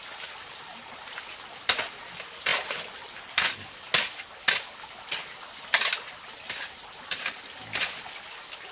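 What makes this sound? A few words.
shovel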